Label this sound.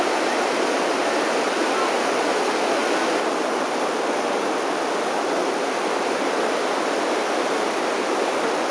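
river rapids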